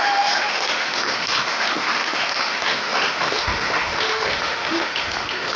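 Audience applauding: many hands clapping steadily at an even level.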